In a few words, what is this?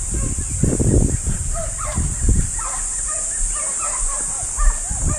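dog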